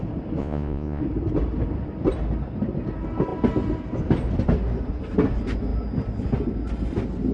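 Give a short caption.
Moving ICF passenger train heard from on board: a steady rumble with wheels clicking and clattering over rail joints.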